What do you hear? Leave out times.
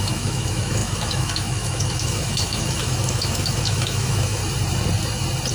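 Cooking oil heating in a pan on high heat, with faint scattered ticks and small crackles as it comes up to frying temperature, and a steady low hum underneath.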